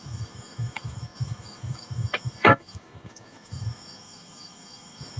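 Soft, quick knocks and one sharp click from a phone being handled and tapped, over a faint, steady, pulsing high chirring of insects.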